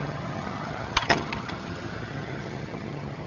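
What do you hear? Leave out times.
Cars passing on a wet road.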